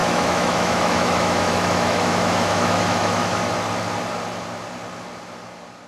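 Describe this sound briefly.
Goodman 18 SEER heat pump outdoor unit running: a steady rush of air from its condenser fan over a low, even hum from its Copeland scroll compressor.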